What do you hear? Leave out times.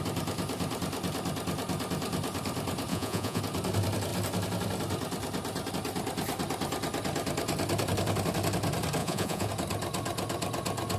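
CNY portable computerized embroidery machine stitching a design in its hoop.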